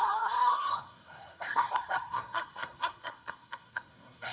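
A woman's long high-pitched cry lasting about a second, then a run of rapid laughter, several short ha-ha bursts a second.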